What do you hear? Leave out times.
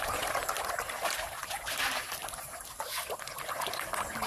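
A mass of feeding tilapia churning and splashing at the pond surface, a steady crackle of many small splashes.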